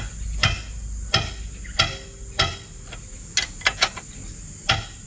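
A 17 mm combination spanner clinking on a tight nut and the motorcycle's metal as it is worked round: about ten sharp metallic clinks, spaced irregularly.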